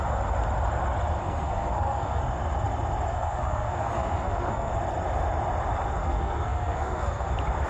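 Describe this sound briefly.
Steady summer meadow ambience: a constant drone of insects, with a low wind rumble on the microphone.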